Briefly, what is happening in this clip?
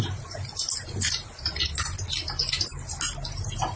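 Sardine-and-egg fritters frying in shallow oil in a wok: faint, irregular crackling and popping of the hot oil.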